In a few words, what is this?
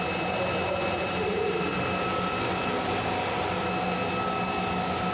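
machinery hum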